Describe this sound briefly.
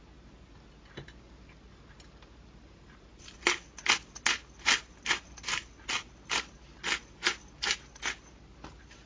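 A small plastic pepper dispenser being worked over a plate.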